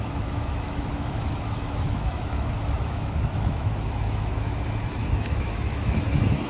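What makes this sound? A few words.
vehicle engine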